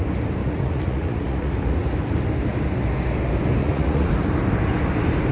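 Wind buffeting the microphone, a steady low rumble.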